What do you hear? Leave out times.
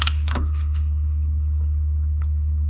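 Ratchet wrench tightening the clutch nut on a scooter's transmission.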